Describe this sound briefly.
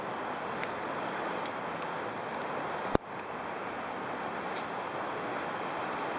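Steady city traffic noise at a busy intersection, with a few faint metal clinks of a steel chain being wrapped around a pole and bicycle frame.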